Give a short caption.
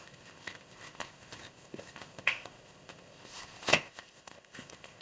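Hands handling a small white cardboard puzzle box: flaps opened and the puzzle slid out, with many small rustles, scrapes and clicks.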